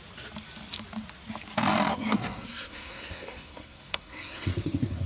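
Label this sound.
engine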